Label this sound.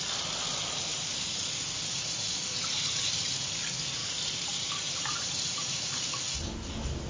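water tap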